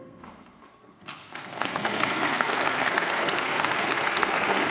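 The choir's final chord fades away in the hall. About a second in, audience applause starts and quickly builds into steady clapping.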